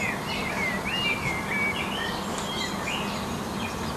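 A bird singing a quick warbling phrase of rising and falling notes for about three seconds, over steady outdoor background noise.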